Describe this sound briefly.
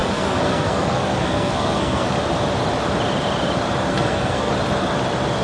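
Steady hum and hiss of the electrofishing boat's running engine on the water.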